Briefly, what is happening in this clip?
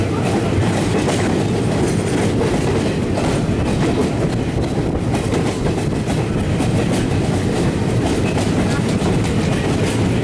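Steady rumble and clatter of Indian Railways passenger-coach wheels on the rails, with a run of clickety-clack over rail joints. Heard from aboard a moving train as another train runs alongside on the next track.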